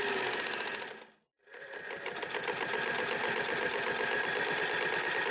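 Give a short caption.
Electric Singer 99K sewing machine stitching through leather, its needle running in a rapid, even rhythm.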